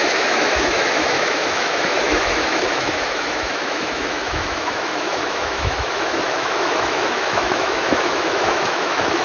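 Shallow, rocky forest stream running steadily over stones and riffles.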